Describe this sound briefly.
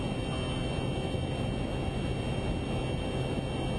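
Steady drone of an FPV model plane's electric motor and propeller, with wind rushing past, heard from the camera on board the plane. It holds several steady tones throughout.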